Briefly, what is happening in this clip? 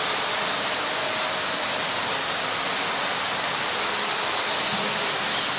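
Steady high-pitched insect chorus.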